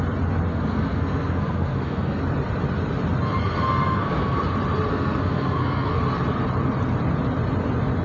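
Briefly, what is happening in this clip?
Steady road and engine noise from inside the cabin of a moving car.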